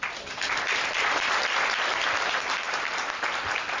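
Audience applauding, a dense patter of clapping that swells quickly just after the start and eases off near the end.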